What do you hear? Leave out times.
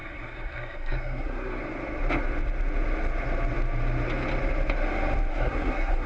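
Toyota Land Cruiser KDJ125's 3.0-litre turbodiesel idling steadily.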